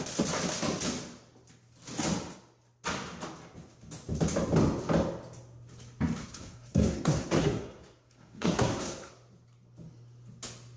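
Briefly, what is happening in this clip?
A wedged piece of a fiberglass tub surround being pulled and wrenched against the wall framing by hand: repeated scraping, rattling and knocking in uneven bursts.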